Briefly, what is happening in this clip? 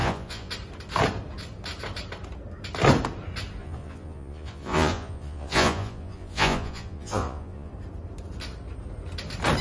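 Black fabric dust cover being ripped off the underside of a sofa frame.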